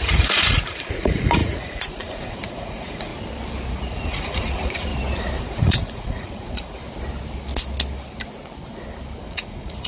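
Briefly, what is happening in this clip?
Dry twigs being snapped and laid out for a small campfire: a scattering of sharp snaps and clicks.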